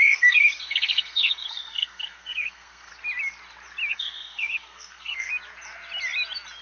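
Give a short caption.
Small songbirds chirping and singing: scattered short chirps.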